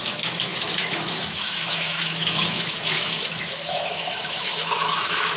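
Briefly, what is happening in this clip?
Tap water from a sprayer faucet pouring and splashing into a stainless steel utility sink as a plucked, gutted chicken is rinsed out under the stream.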